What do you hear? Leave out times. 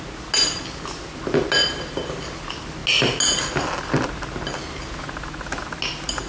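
A spoon clinking and scraping against a bowl while stirring a dry flour-and-spice stuffing mix, with several sharp clinks.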